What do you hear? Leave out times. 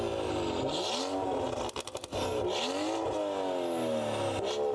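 BMW X3 M40i's 3.0-litre turbocharged B58 straight-six running through an aftermarket valved sport exhaust with free-flow downpipes.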